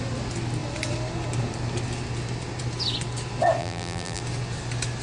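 Outdoor animal sounds over a steady low hum: a high, falling bird chirp about halfway through, and one short, louder animal call about two-thirds of the way in.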